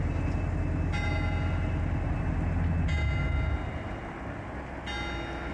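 Church bell tolling, three strokes about two seconds apart, each ringing on. A low rumble sits underneath and fades out about three and a half seconds in.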